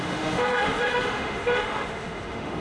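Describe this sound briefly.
Car horn honking four short toots over a running car engine.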